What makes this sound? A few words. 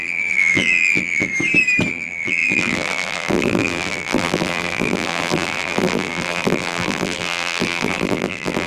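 fireworks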